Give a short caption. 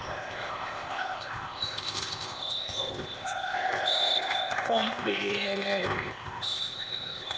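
Indoor volleyball match in a large, echoing hall: a steady din of many voices and players calling out, with sharp ball contacts and short high squeaks from the court.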